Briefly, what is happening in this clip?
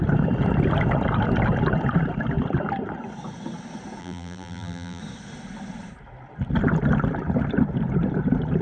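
Scuba diver breathing through a regulator underwater.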